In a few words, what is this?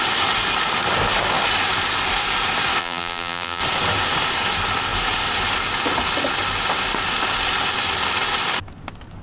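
rain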